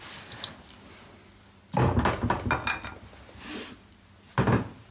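Metal tools clinking against a metal fitting while working the large 32 mm nut on the fuel tank fitting. Light clicks at first, then a sharp knock about two seconds in followed by a second of clattering, and another knock near the end.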